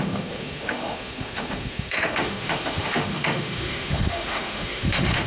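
Steel ring spanner clicking and clinking against a galvanised high-strength bolt nut as the nut is snug-tightened by hand: irregular metallic clicks, a few with a brief ring, the busiest cluster near the end. A steady hiss runs underneath.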